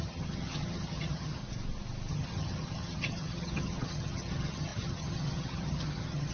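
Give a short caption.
Mother cat purring steadily while nursing and grooming her kittens: a continuous low purr that swells and eases with each breath, with a few faint ticks as she licks.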